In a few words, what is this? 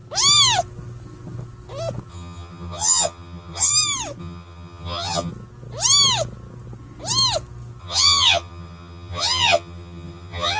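kitten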